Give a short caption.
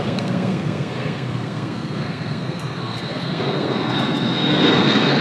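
Military aircraft flying past: a high whine over a wide engine rumble.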